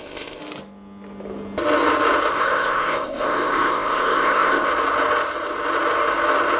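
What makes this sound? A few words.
welder and milling machine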